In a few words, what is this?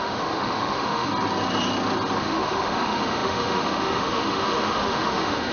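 drill press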